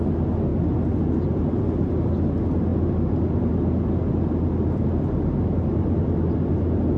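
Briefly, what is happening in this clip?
Steady low jet engine and airflow noise inside the passenger cabin of a Boeing 737-700, its CFM56-7B engines holding an even power setting with no rise or fall.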